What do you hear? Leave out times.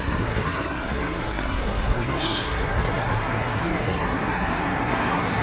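Steady road noise from riding a motorbike through city traffic: engine and wind rush with passing vehicles.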